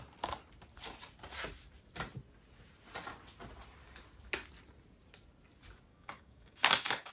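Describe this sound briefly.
Plastic shrink-wrap being torn open and peeled off a Blu-ray case.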